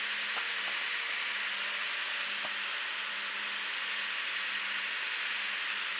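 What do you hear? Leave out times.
Steady rushing noise on the deck of a moving passenger ferry, from its engine, the water and the wind.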